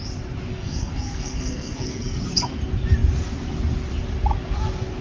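A bird calling a quick series of short, high, rising notes in the first half, over a low rumble. A single sharp click about two and a half seconds in is the loudest sound.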